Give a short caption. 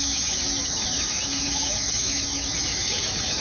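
Butter and food sizzling on a hot flat-top griddle: a steady frying hiss.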